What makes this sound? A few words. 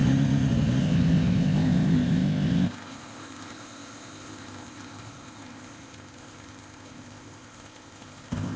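motorcycle engine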